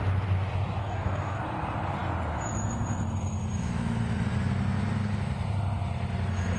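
Diesel engine of an NJ Transit coach bus running as it drives past close by and pulls away, a steady low drone. A thin high whistle sounds briefly about two and a half seconds in.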